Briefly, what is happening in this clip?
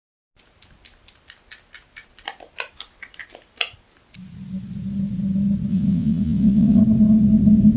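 A run of light clicks.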